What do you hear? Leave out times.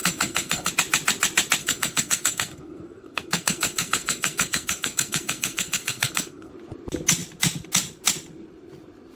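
A hammer rapidly tapping the steel motor housing of an old electric fan, knocking the rusted end cover loose to take the motor apart.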